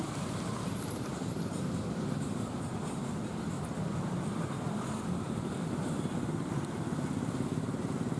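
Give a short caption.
Level-crossing warning alarm sounding one steady tone while a freight train of flat wagons clatters past.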